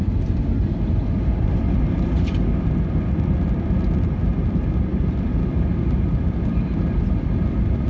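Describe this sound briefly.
Airbus A320 cabin noise during landing: a loud, steady rumble of engines and airflow.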